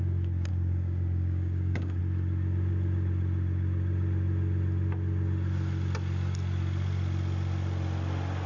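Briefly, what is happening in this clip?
BMW 1M's twin-turbo 3.0-litre inline-six starting up, flaring briefly and settling into a steady idle.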